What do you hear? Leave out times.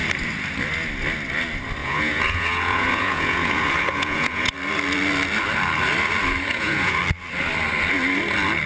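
Motocross dirt bike engine revving hard and climbing through the gears, pitch rising and dropping over and over, as it launches from the starting gate and races around the track, heard close up from a helmet-mounted camera. A steady rush of wind noise runs underneath, with a few sharp knocks.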